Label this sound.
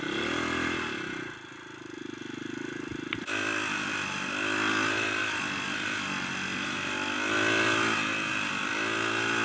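motorcycle engine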